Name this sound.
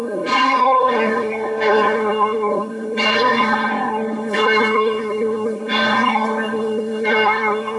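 church bell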